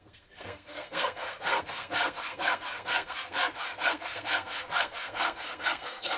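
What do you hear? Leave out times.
Handsaw cutting through a timber batten.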